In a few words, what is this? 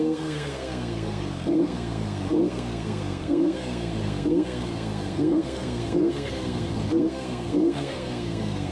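motorcycle engine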